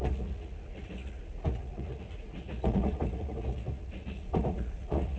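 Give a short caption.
Passenger train running along the track: a steady low rumble with repeated clacks of the wheels over the rail joints, often two in quick succession.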